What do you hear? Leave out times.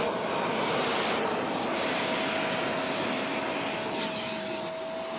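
Shark vacuum cleaner running with its hose attachment on carpet: a steady motor whine over rushing air.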